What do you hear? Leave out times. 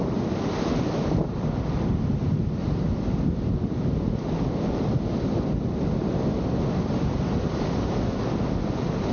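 Breaking ocean surf and foaming wash swirling around the microphone in the shallows: a steady, heavy rushing noise, with strong wind buffeting the microphone.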